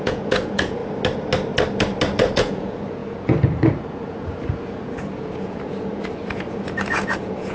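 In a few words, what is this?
screws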